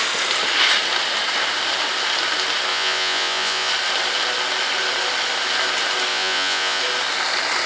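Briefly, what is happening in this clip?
Seafood paella simmering and sizzling in a wide pan: a steady hiss dotted with small crackles.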